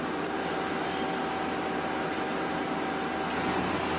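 Mazak Quick Turn Nexus 200 II CNC lathe running: a steady machine hum with two steady tones over a hiss, turning a little brighter near the end.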